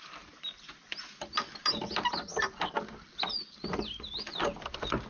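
Old padlocked wooden door being pushed and tugged: the loose planks and the rusty metal hasp and padlock rattle, clink and knock irregularly, with a high squeak in the middle, while the padlock keeps the door shut.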